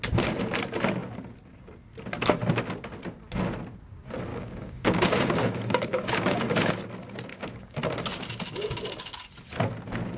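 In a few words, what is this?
plastic bottles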